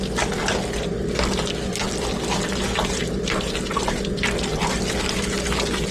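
A utensil stirring a thick, cheesy mixture of chicken and broccoli in a pan, with wet squelching and irregular clicks and scrapes against the pan, over a steady low hum.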